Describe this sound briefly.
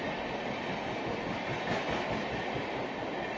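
Indian Railways LHB passenger coaches rushing past at high speed, wheels clattering over rail joints in a steady rumbling rush.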